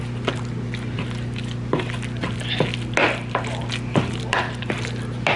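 Plastic spoon stirring and scraping a thick salmon-and-flour croquette mixture in a bowl, knocking against the bowl about ten times at an uneven pace, mostly from about one and a half seconds in.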